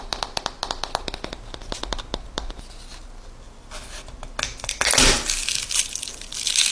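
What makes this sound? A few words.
eggshell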